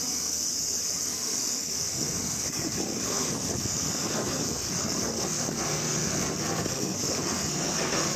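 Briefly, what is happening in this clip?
Lockheed C-130 Hercules passing overhead.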